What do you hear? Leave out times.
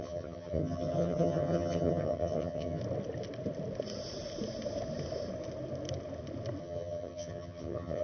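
A scuba diver breathing through a regulator, heard underwater.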